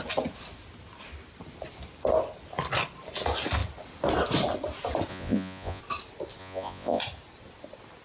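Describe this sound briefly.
Golden retriever puppies moving about and playing.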